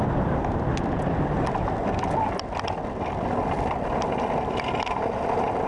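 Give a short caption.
A vehicle engine running steadily, holding a constant pitch, over wind noise on the microphone.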